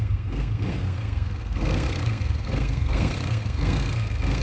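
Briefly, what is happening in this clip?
Honda CG 125 single-cylinder four-stroke engine running on its final sound test, with new push rods fitted and the tappets set to 0.08 clearance to cure its earlier tappet noise.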